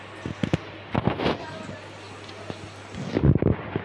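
Irregular knocks and thumps of things being handled and bumped: a few sharp knocks about a second in, then a louder cluster of low thumps near the end.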